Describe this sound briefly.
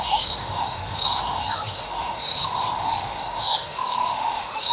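Evening chorus of frogs and insects.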